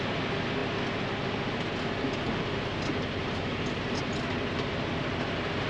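Steady cab noise of a semi-truck rolling slowly: the diesel engine running low under an even hiss.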